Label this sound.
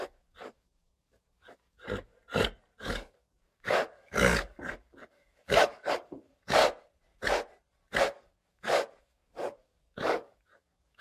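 horse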